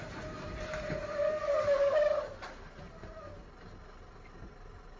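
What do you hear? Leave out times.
A tractor-trailer crashing off the road into trees and brush.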